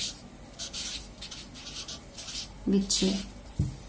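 Felt-tip marker pen writing on paper: a series of short scratchy strokes as a word is written out by hand.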